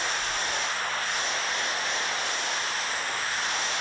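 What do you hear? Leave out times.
Pressure washer's high-pressure water jet spraying onto porcelain patio slabs: a loud, steady hiss.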